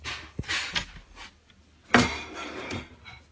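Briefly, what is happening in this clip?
Bottles, jars and plastic containers being moved about and set down on wooden shelves: a run of irregular knocks and thuds with handling noise between them.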